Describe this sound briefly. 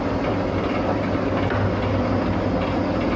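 Wasino engine lathe running with its spindle and chuck turning, a steady mechanical hum with several steady tones.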